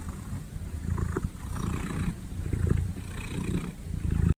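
Cat purring faintly, a low rumble rising and falling in slow waves, cut off suddenly near the end.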